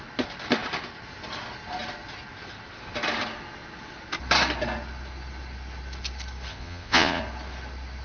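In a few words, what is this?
charcoal starter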